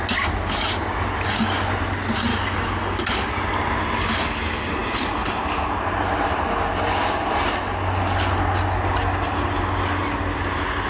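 Scattered sharp knocks and clicks, about one a second through the first half, over a steady low rumble.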